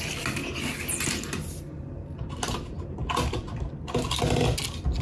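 Small die-cast metal toy cars clicking and clattering as they are handled, set down and picked up from a pile, with a louder knock about four seconds in.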